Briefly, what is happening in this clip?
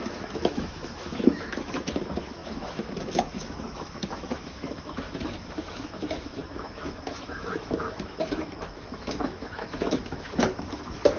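A litter of Labrador retriever puppies eating from steel bowls in raised feeders: irregular clicks and clinks of kibble and bowls, mixed with the puppies' eating noises.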